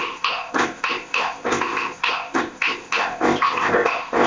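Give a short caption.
A group of dancers beating a fast, steady rhythm with their hands and feet.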